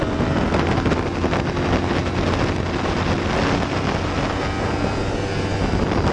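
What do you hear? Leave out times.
Inline-four engine of a 2015 Yamaha YZF-R1 motorcycle running under way, its pitch shifting up and down through the bends, with heavy wind noise on the windscreen-mounted camera's microphone.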